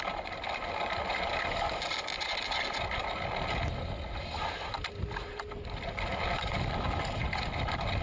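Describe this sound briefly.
Wind buffeting a handlebar-mounted action camera's microphone while riding a bicycle, mixed with tyre and road noise and small rattles from the bike.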